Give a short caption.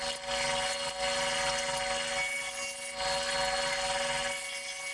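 Table saw running steadily, its blade ripping thin hardwood strips for inlay: a steady motor hum under the noise of the cut.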